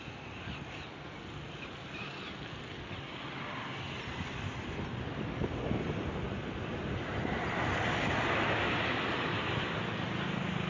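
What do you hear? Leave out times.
Airplane passing near the airport.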